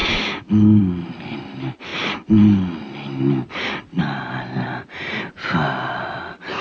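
A wordless demon-voice performance from the film's isolated dialogue track: low, strained groans alternating with harsh, rasping gasps and breaths, several in quick succession.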